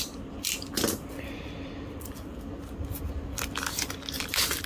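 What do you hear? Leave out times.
Plastic shrink wrap being cut and peeled off a deck of game cards: scattered sharp crackles and snaps.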